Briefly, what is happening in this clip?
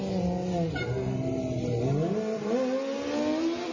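Sport motorcycle engine revving up and down again and again as the rider holds wheelies.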